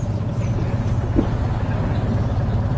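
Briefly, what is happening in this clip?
A Citroën car being driven: a steady low engine drone with road noise, heard from a camera mounted on the car.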